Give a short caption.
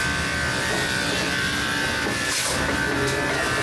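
Andis Pro Grade Endurance detachable-blade dog clipper running with a steady electric hum as it is worked through a dog's coat. A few short sharp knocks occur over the top of it.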